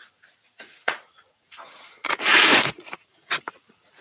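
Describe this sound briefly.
Knocks and handling clatter.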